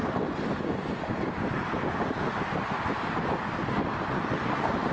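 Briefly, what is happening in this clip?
Road traffic: cars driving past steadily on a multi-lane road, with wind rumbling on the microphone.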